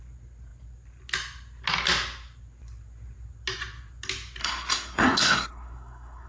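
Coins dropped one at a time into a wood-and-acrylic coin-sorting ramp, clicking and clattering as they roll down and fall out through the sorting slots. There are several separate clicks, and the loudest clatter, about five seconds in, has a brief metallic ring.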